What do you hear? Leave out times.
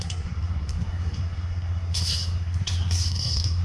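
Plastic zip ties being threaded and pulled snug around an outboard motor's wiring harness: scattered light clicks and short scratchy rasps, over a steady low hum.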